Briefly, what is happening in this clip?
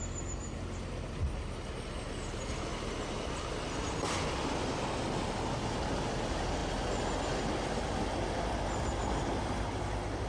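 A vehicle driving through floodwater: a steady engine and road noise.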